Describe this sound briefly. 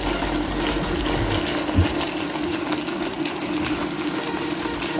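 Thick ketchup-based barbecue sauce simmering and bubbling in a small nonstick pan, stirred and scraped with a silicone spatula.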